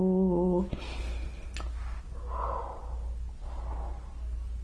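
A woman humming one held note with closed lips, wavering slightly, until it stops about a second in. Soft breaths follow.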